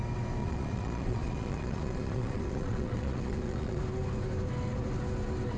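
BMW E36 rally car engine pulling hard in sixth gear at high speed, heard from inside the stripped cabin as a steady, loud drone over road noise.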